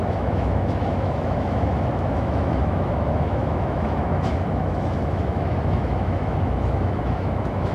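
Steady rumble of distant city noise, unchanging throughout, with a few faint ticks.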